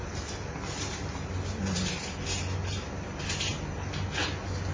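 Wooden spatula stirring chicken balls in a pan of simmering water, giving irregular soft scrapes and clicks against the pan, over a steady low hum.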